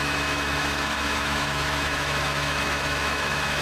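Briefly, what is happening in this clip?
Steady whirring hum and hiss from the load-test bench equipment running under a current draw of about 105 amps.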